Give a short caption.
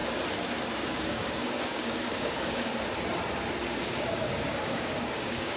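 Steady rushing background noise of a large working kitchen.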